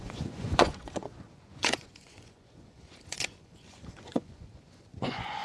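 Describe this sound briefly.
An axe splitting firewood into kindling.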